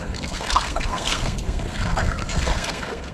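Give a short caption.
Low wind rumble on the microphone.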